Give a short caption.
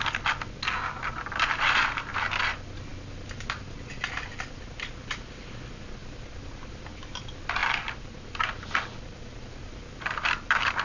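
Hard plastic parts of a build-your-own sonic screwdriver toy clicking and clattering as they are handled. The clicks come in several quick bunches with short pauses between.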